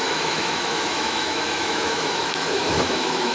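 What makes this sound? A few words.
hiss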